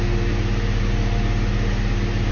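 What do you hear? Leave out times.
Steady low hum under a constant hiss, with no strokes or clicks standing out.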